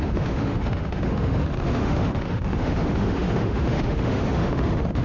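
Loud, steady rush of wind over the microphone of a camera on a moving vehicle, mixed with the vehicle's road noise.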